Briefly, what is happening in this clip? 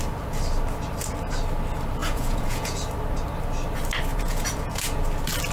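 Trading cards being handled and set down, making faint rustles and scattered soft clicks.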